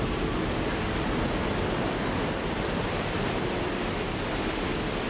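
Steady rush of water as a gravel dredger's clamshell grab, just closed on the lake bed, is hoisted out of the lake with water streaming from its jaws, over a faint steady machinery hum.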